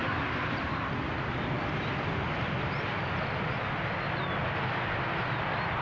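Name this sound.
jet airliner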